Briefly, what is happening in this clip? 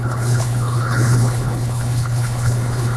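A steady low hum over faint room tone, with no distinct sounds rising above it.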